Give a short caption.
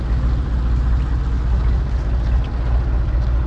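Ford 3600 tractor's three-cylinder engine idling steadily, left running in neutral, a deep even rumble.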